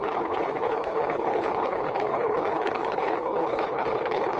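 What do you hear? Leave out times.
A steady, even rushing noise that holds at one level throughout, with no distinct strikes or pitch changes.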